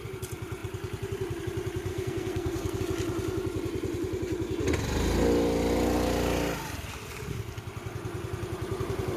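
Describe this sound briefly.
Motor scooter engine idling with a steady, even beat.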